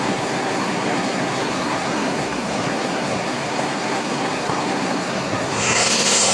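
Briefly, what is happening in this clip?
Shallow woodland stream running steadily over rocks.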